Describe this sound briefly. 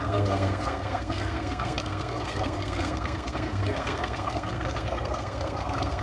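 Papaya boiling in coconut milk in a metal pot, a steady bubbling and popping, with a spoon stirring through it.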